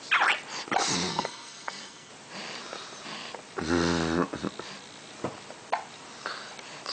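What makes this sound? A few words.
breathing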